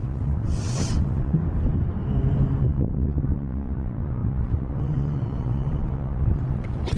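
Wind buffeting the microphone over a low, steady engine drone from boats on the water, with a brief hiss about half a second in and a sharp click late on.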